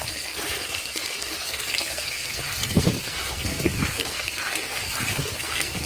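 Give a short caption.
Water poured from a plastic bowl trickling and splashing over a mesh sack of cooked corn kernels in a concrete washtub, with hands rubbing the grains through the mesh to wash off their skins. A few louder bumps and splashes break in.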